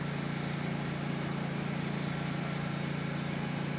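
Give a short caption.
Pressure washer running steadily: its small engine's steady drone under the hiss of the high-pressure water jet hitting the concrete pavement.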